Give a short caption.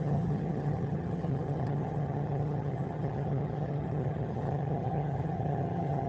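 São Paulo Metro Line 4 train running through a tunnel, heard from on board: a whine rising in pitch as it gathers speed.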